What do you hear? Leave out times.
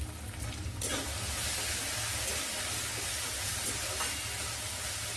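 Sauced vegetables sizzling in a steel wok while a metal spatula stirs them, scraping against the pan now and then.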